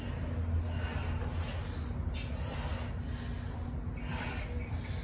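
A woman breathing hard, with breathy exhales near the end, during side lunges. Short high chirps come about every two seconds over a steady low hum.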